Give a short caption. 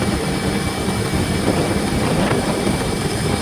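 Motorcycle riding at a steady cruising speed: the engine runs with a steady hum under loud rushing wind and road noise on the microphone.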